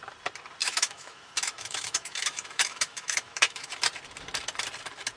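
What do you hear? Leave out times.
Sheet-metal panels, screws and the plastic housing of a Mr. Heater Buddy propane heater clinking and rattling as it is taken apart by hand, in irregular clusters of clicks with short pauses.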